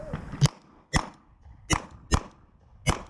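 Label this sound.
pistol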